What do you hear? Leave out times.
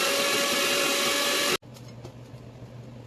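A knife taps quickly on a wooden cutting board as garlic cloves are sliced.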